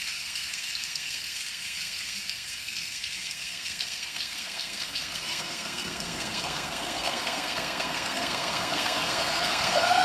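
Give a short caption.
A large choir imitating a rainstorm with body sounds, a rain-like hiss that grows steadily louder and denser.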